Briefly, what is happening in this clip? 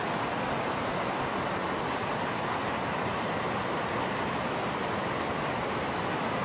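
Shallow rocky river rushing over stones in small rapids.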